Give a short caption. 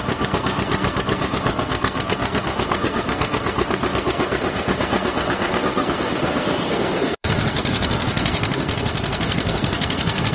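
Vintage John Deere two-cylinder tractor engines pulling plows, their exhaust popping in a rapid, even beat.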